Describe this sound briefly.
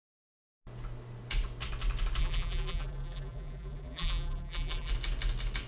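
Computer keyboard keystrokes over a low steady hum.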